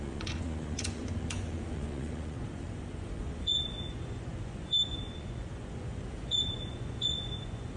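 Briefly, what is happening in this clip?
Vacuum oil filling machine: six short high beeps as its panel buttons are pressed.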